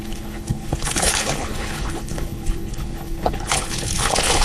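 Water splashing as a hooked largemouth bass thrashes at the surface beside the boat, in two bursts, the second near the end. A steady low hum runs underneath.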